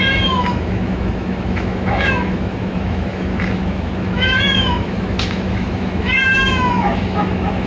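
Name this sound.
cat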